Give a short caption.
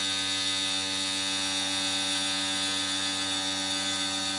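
Omni CNC router spindle running steadily with a high whine while its grinding wheel cuts along the rim of a sink.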